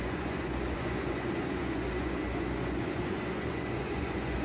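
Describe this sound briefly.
French fries processing line machinery running.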